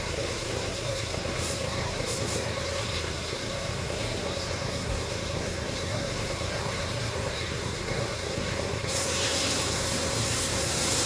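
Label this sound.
airbrush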